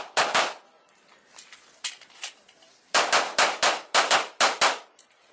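Semi-automatic pistol shots in rapid fire: three quick shots, a pause of about two and a half seconds, then a fast string of about eight shots.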